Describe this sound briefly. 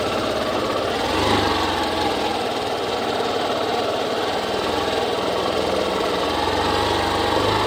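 A vehicle engine runs steadily while the vehicle drives a rough dirt road. Its pitch rises and falls with the throttle several times, and a few sharp knocks come from the bumpy track.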